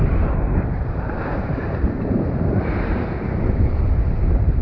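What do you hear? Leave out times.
Wind buffeting the microphone over breaking surf and rushing whitewater, a dense steady noise with no let-up.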